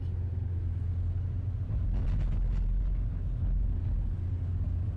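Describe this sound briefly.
Hydraulic excavator's diesel engine running steadily and loudly, heard from inside the cab, as the boom and bucket are worked to push material; a few knocks cut through.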